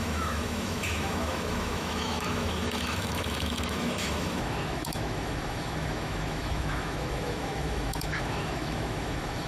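Light handling taps and rustle as a USB cable is plugged into a small circuit board, then two sharp double clicks of a computer mouse, about three seconds apart, as menu items are picked.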